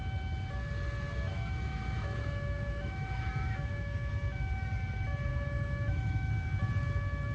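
Railway level-crossing warning siren sounding a steady two-tone alarm, switching between its two notes about every three-quarters of a second while the barrier is down. The uploader says a short circuit has made this siren hoarse. Beneath it runs a low steady rumble of waiting road traffic.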